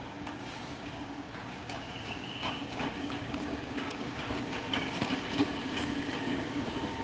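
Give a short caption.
Electric commuter trains running over junction points, wheels clattering and the running noise growing steadily louder.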